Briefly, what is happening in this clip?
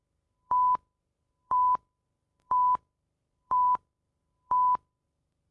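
Countdown-leader beeps.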